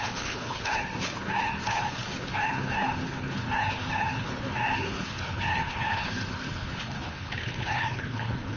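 Short, pitched animal calls repeating about twice a second, often in pairs, in the manner of a dog yapping, over a low steady hum.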